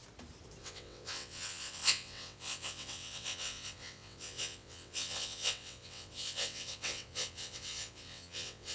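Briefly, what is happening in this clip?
Utility knife blade shaving and scraping a small wooden lure blank by hand, in bursts of short cutting strokes separated by brief pauses, with a few sharp clicks.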